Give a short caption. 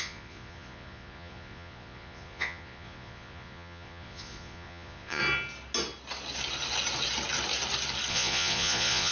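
A metal spoon clinking and scraping against glass jars and a small stainless-steel saucepan as ingredients are spooned into milk.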